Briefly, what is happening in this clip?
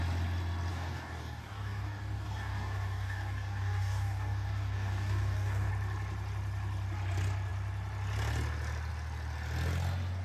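Eicher 5660 tractor's diesel engine running as it pulls a loaded trolley over rough ground, its level rising and easing with the load. Scattered knocks are heard over the engine.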